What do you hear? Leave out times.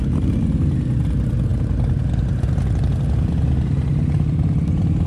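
Motorcycle engine running steadily.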